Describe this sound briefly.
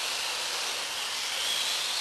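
Radio-controlled stadium trucks racing round an indoor track: a steady hiss of motors and tyres with a high whine that rises and falls as the trucks speed up and slow down.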